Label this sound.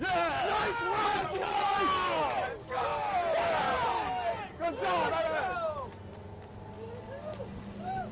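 shouting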